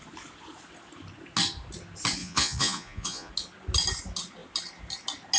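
Irregular clinks and clatter of dishes and cutlery, beginning about one and a half seconds in, some with a short ring.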